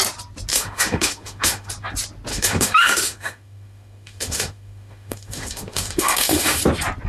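Two small dogs play-fighting: quick barks and yaps with a louder bark about three seconds in, and a dense flurry of yapping and scuffling about six seconds in. Short clicky scrabbles of claws and paws on the wooden floor and sofa run between the barks.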